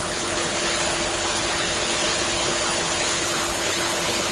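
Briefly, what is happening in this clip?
Pressure washer wand spraying a shaggy rug: a steady hiss of high-pressure water hitting the pile, with a faint steady hum underneath.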